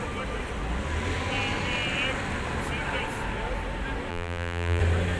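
Busy city street ambience: road traffic running with voices of passers-by in the background. A single sharp click comes right at the start, and a brief wavering high-pitched sound comes about one and a half seconds in.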